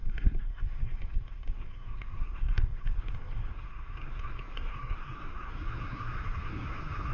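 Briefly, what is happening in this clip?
Riding a mountain bike over a rocky trail and a gravel track, heard from a camera on the bike or rider. Wind rumbles heavily on the microphone, the tyres crunch over stones and gravel, and the bike rattles and knocks over the bumps.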